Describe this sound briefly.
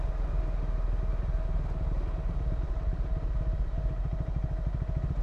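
KTM 390 Adventure's single-cylinder engine running as the motorcycle is ridden offroad, with a heavy low rumble that swells and eases several times as throttle and load change.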